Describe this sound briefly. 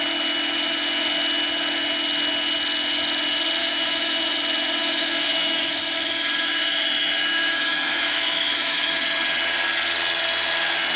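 Radio-controlled scale Bell 429 model helicopter spooling up.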